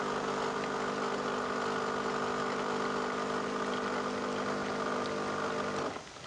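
Steady electric hum with several even tones, like an appliance's motor or pump running, cutting off suddenly about six seconds in.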